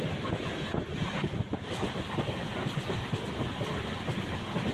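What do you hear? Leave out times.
Express train running at speed, heard from inside a coach: a steady rumble and rattle of wheels on the rails.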